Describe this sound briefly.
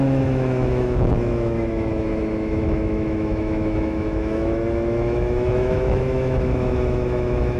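Aprilia SR 125 two-stroke scooter engine, bored out to 172 cc with a Malossi kit, running loud under way.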